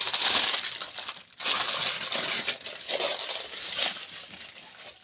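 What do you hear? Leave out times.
Aluminium foil crinkling and rustling in irregular bursts as hands fold and crimp it closed into packets.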